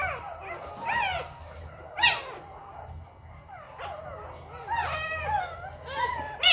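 Two-week-old puppy whimpering and squealing in short, high-pitched cries that rise and fall, several a second, with the loudest squeal near the end.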